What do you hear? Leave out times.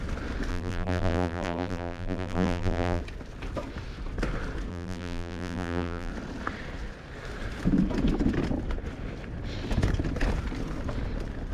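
Mountain bike riding fast down a dirt forest trail: tyres rolling over dirt and dry leaves, the bike rattling and knocking over bumps, and wind rushing on the microphone.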